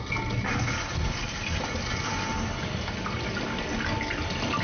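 Fill valve of a newly installed toilet letting water into the empty tank after the supply is turned on: a faint hiss of running water that grows a little louder near the end.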